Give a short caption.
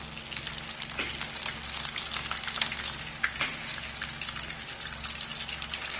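Prawn crackers deep-frying in hot oil as they puff up.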